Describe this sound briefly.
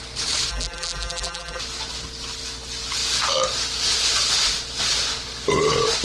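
A man belching several times after chugging beer.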